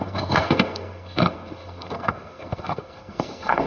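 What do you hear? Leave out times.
Irregular light metal clicks and knocks as a chrome gas cap is pressed and twisted into a hammer-formed sheet-steel flange pocket in a fender, testing its fit.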